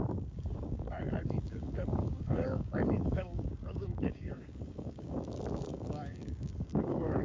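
Wind rushing over a phone microphone on a bicycle coasting downhill at speed, loud and gusty, with broken fragments of a man's voice.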